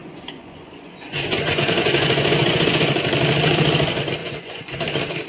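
Domestic sewing machine stitching through cloth. It starts about a second in, runs steadily and fast for a few seconds, then slows unevenly and stops near the end. This is a test seam after the upper thread tension assembly has been refitted, to check that the thread no longer breaks.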